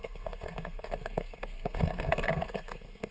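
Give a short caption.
Kickbike rolling over wet asphalt while being towed.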